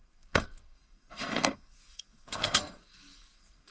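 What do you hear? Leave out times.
Hand-crank can opener working around a steel can of beans.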